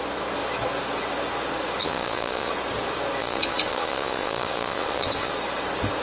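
Computer mouse buttons clicking: two single clicks, then two quick double-clicks, over a faint steady hiss.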